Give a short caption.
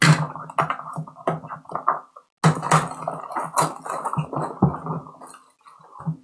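Plastic shrink wrap being torn off a trading-card box and crumpled: irregular crackling and rustling with a few sharp cracks.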